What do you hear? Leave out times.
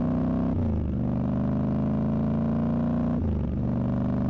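Triumph Scrambler 1200 XC's 1200 cc parallel-twin engine running under a rider at road speed.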